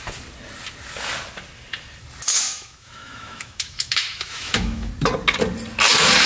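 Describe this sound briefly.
Cordless impact driver running in two bursts.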